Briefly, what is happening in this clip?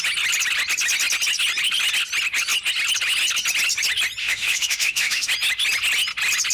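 Lure-call recording of yellow-vented bulbuls (trucukan): loud, dense, unbroken chattering calls, a bird-trapping lure track played to attract the birds.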